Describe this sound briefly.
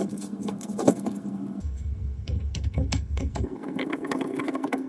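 Irregular small clicks, taps and rattles from handling a partly disassembled Nikon D90 DSLR body, its plastic and metal parts knocking as it is turned and worked on by hand. Under them a faint low hum comes and goes.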